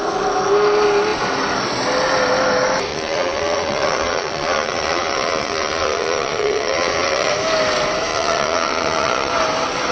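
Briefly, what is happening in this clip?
Traxxas TRX-4 1/10-scale RC crawler driving off-road. Its electric motor whines, rising and falling in pitch with the throttle, over a steady noise of gears and tyres on the ground.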